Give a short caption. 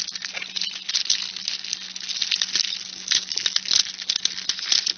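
Swallowtail caterpillar chewing a leaf: irregular crisp clicks and crackles, with a few louder snaps, over a faint steady low hum.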